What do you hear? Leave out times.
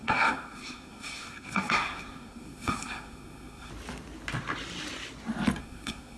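Knife knocking on a cutting board as vegetables are cut: scattered single strokes with a little clatter, about seven spread unevenly over the stretch.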